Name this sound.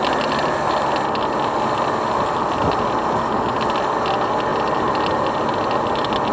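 motorcycle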